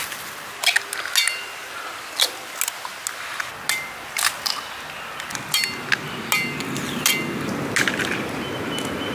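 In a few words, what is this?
egg cracking, water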